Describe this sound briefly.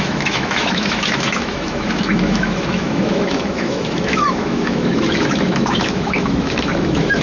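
Puppies paddling and scrambling in shallow water in a plastic paddling pool: irregular small splashes, drips and patters of paws in the water.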